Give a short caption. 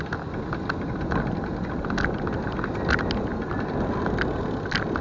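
Steady wind and road rumble on a camera riding along a rough rural road, with irregular clicks and rattles from bumps.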